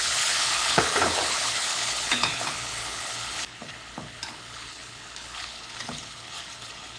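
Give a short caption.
Raw chicken pieces hitting hot oil with sautéed garlic, ginger and onion set off a loud sizzle, while a slotted spatula stirs them and knocks against the pot several times.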